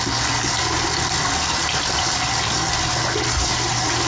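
Tap water running steadily into a bathroom sink, with a few small clicks.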